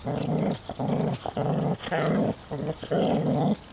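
A dog growling in a quick run of short, rough growls, about seven in four seconds with brief gaps between them.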